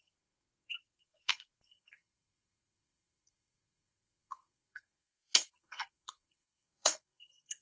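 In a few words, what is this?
click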